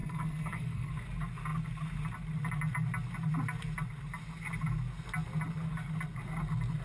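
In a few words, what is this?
wind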